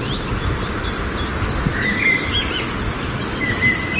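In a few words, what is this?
bird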